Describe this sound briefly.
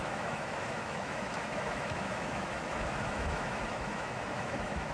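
Steady rush of water and wind from a sailboat under way.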